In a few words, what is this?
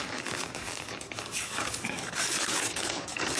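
paper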